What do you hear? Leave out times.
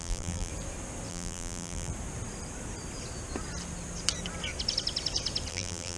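Creek-side outdoor ambience: a steady high insect hum, with short bursts of high chirping calls scattered through it, over a low rumble.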